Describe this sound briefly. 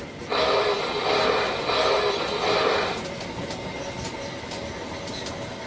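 G-scale model train running on the track: steady rolling noise with wheels clicking over the rail joints.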